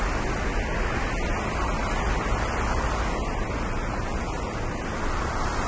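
Steady rushing wind noise with no single event standing out.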